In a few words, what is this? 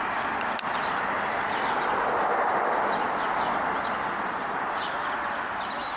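birds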